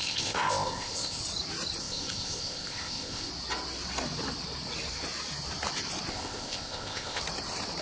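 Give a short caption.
Handling noises from a rubber radiator hose being worked onto an engine's coolant outlet.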